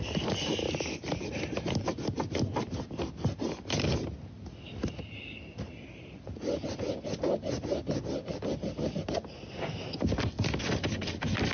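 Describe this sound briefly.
A rubber eraser scrubbing back and forth over pencil lines on paper, in runs of quick strokes broken by a few short pauses.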